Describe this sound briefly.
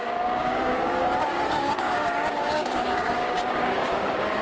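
Ferrari 458 Challenge race cars' 4.5-litre V8 engines running hard as several cars pass one after another, the pitch climbing through the gears and dropping at each shift.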